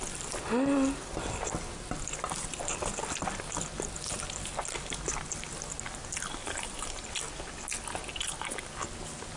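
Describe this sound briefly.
Close-up chewing and wet smacking of a mouthful of spicy braised kimchi with pork and glass noodles, with scattered small clicks and bites.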